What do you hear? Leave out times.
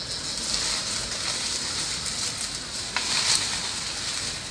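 Dry bamboo leaves and stalks rustling and crackling.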